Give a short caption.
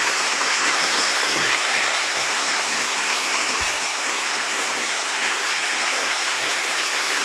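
Rainwater runoff rushing steadily, a continuous even wash of flowing water.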